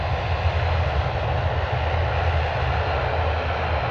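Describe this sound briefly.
Airliner engines running steadily, a constant drone with an even low hum and no rise or fall in pitch or level.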